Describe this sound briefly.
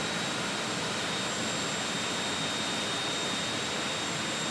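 Jet dragster turbine engines.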